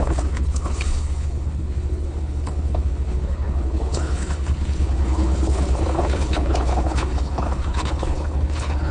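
Scattered small clicks, scrapes and rustles of gloved hands handling wiring and connectors behind a boat's dashboard, over a steady low hum.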